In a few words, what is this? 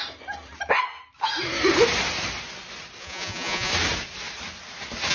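plastic bag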